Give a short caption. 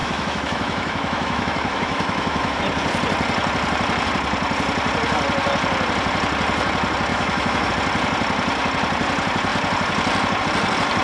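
Engine of a Woodland Mills HM130 portable bandsaw mill running steadily.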